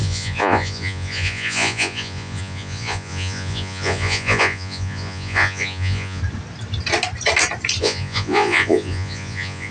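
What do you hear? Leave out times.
Cats at play: irregular soft taps and clicks as a kitten bats and pounces on its toys, over a low steady hum.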